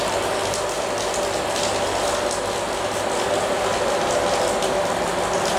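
KiwiRail freight train rolling past: a loud, steady rumble with a held hum and scattered clicks.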